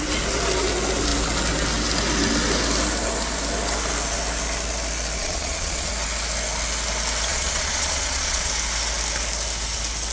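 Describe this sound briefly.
Märklin Z-scale locomotive's tiny electric motor running as it pulls a freight train, a faint whine with the wheels rolling on the track, over a steady low hum.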